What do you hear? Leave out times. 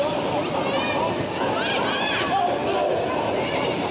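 Football stadium sound on a match broadcast: short shouted calls from players on the pitch over a steady background murmur.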